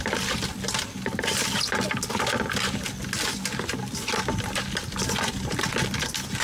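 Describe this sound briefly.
Raw frog pieces being tossed and squeezed by hand with chopped chilies and scallions in a stainless steel bowl: many quick, irregular wet squishes and slaps, with clicks of meat and fingers against the metal.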